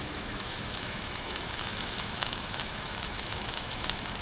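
Raw ground-beef patty sizzling faintly on a hot flat-top griddle: a steady hiss with a few small crackles.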